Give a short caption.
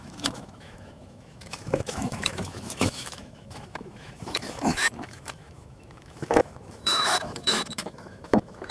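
Screw gun driving screws in several short bursts with a steady whine, among clicks, knocks and rattles of parts and tools being handled.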